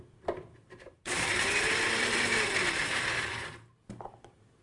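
Electric mixer-grinder running for about two and a half seconds, grinding shallots, pepper, cumin, coriander seeds, garlic and ginger into a coarse masala; the motor's pitch rises and then falls before it stops. A few light clicks of the steel jar and lid being set in place come before it starts.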